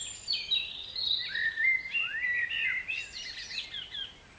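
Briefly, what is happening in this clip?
Several birds singing and chirping at once: quick, varied chirps and trills that come in clusters, with a few brief lulls.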